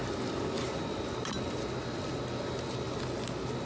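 Knife and gloved hands working a quail carcass on a wooden chopping board: a short double click about one and a half seconds in and another click near the end, over a quiet outdoor background hiss.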